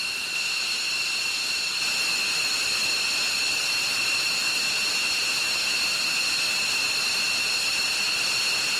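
F-15 fighter jet's twin turbofan engines running at ground idle: a steady high whine of several held tones over a hiss.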